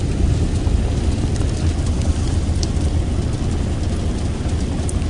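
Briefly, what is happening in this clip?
Steady low rumble of road traffic with a few faint, scattered ticks.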